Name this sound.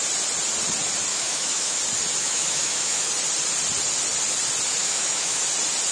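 waterfall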